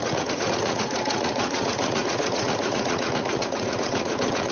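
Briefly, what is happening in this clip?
Brother NV2600 computerized embroidery machine stitching at speed while filling in a black section of a design: a steady, rapid clatter of needle strokes.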